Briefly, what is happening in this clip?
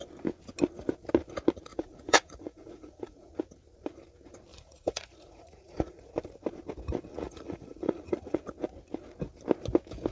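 Close-miked mouth sounds of biting and chewing chunks of Turkestan edible clay coated in wet clay paste: dense crisp clicks and crunches with wet smacking. A metal spoon clinks now and then against a glass bowl.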